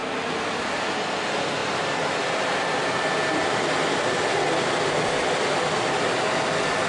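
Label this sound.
vacuum cleaner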